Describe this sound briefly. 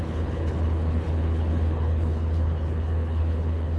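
Cabin noise of a jet airliner in flight, heard from a window seat: a steady low drone of engines and rushing air, with faint steady hums above it.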